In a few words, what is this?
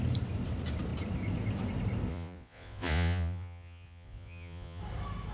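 water pouring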